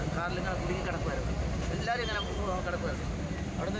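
A man talking in Malayalam over a steady low rumble.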